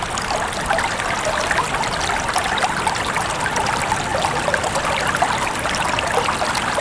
A small stream in the forest of Sauclières. This is a very quiet place.